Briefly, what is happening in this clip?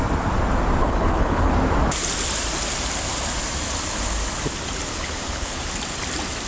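Steady rushing noise of flowing creek water, jumping abruptly in loudness at each cut between clips.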